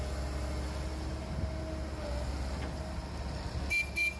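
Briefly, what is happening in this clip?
Diesel engines of a tracked excavator and a loaded dump truck running with a steady low rumble.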